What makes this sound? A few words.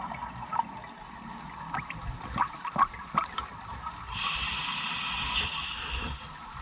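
scuba regulator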